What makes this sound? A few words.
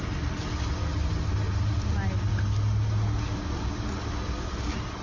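forklift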